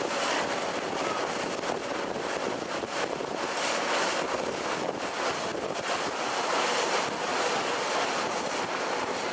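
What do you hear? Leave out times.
Steady rush of water and wind on board a passenger boat under way, with a faint, steady drone from the boat beneath it.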